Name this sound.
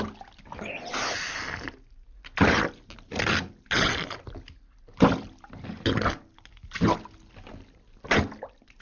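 sucking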